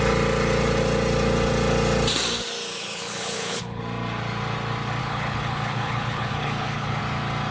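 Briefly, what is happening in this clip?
Gas station air pump running with a steady mechanical hum while a bicycle tyre is inflated through its hose.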